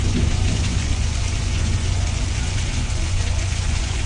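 Steady rain falling on a wet, muddy street, an even hiss of drops on the ground, with a constant low rumble underneath.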